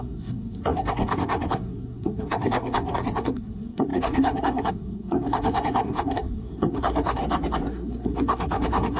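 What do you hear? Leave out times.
Large metal coin scratching the coating off a scratch-off lottery ticket, in repeated short bouts of quick back-and-forth strokes with brief pauses between.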